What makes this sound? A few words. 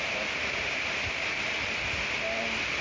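voices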